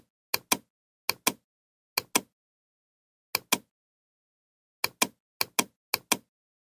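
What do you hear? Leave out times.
Computer mouse clicking sharply, mostly in quick pairs, in runs of several clicks with short pauses between, while a document is scrolled on screen.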